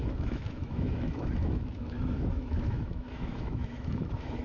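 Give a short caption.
Mountain bike rolling fast along a dirt singletrack: tyres on the dirt and the bike rattling over roots and bumps, with a continuous rumble and irregular knocks.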